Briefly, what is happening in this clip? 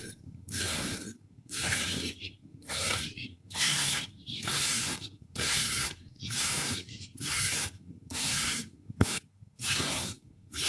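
Buffalo being milked by hand.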